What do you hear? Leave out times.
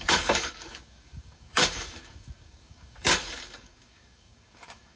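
A battered Harbor Breeze ceiling fan rattling and clattering as it is struck.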